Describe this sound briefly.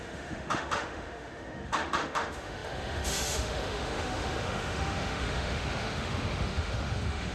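A train running on rails, with a steady rumble.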